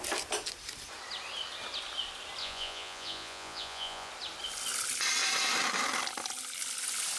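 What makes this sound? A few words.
pouring water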